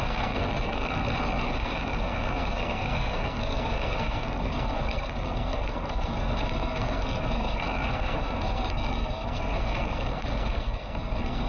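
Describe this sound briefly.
Motorbike riding at speed: steady engine and road noise mixed with wind rushing over the action camera's microphone.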